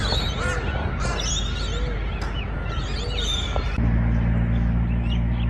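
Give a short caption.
Birds calling repeatedly over the low, steady rumble of diesel locomotives running at a standstill or slow crawl.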